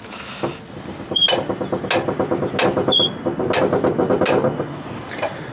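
Log-lift height crank of a Logosol F2 Plus chainsaw mill being turned to raise the log, clicking through its quarter-inch index stops. There are about five sharp clicks, roughly one every three-quarters of a second, with a ratcheting creak of the mechanism between them.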